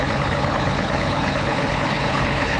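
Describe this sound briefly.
Mercedes-Benz Actros tipper truck's diesel engine running steadily at low revs.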